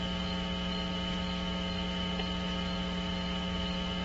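Steady electrical hum: a low buzz with a row of higher overtones and a faint high whine above it, unchanging throughout.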